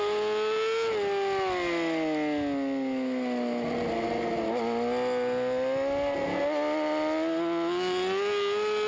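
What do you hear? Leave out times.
Racing superbike engine heard from an onboard camera, run hard on track.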